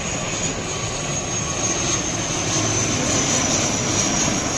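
A twin-turboprop ATR 72 airliner flying low on final approach, its engines and propellers making a steady rushing drone with a high whine that slowly drops in pitch as it passes, growing louder in the second half.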